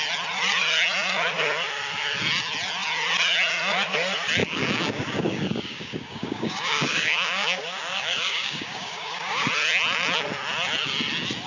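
Tether car's small four-port model engine running flat out at about 57 mph, a high-pitched scream that rises and falls as the car laps the circular track and passes by, about every two seconds.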